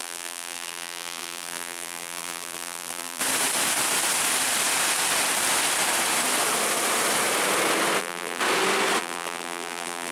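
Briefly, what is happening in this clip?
Heavy rain pouring down in a thunderstorm: a steady, loud hiss of rain on the road and surfaces. Under it, city buses' engines and their tyres on the flooded road are faintly heard as they pull away.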